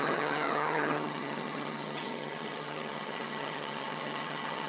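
Metal lathe winding down after being switched off, its whine falling in pitch over about the first second, then a steady low hum with a light click about two seconds in.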